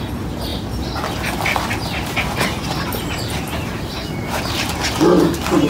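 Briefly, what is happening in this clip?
Sheepadoodle puppies play-fighting: light scuffling and scattered clicks.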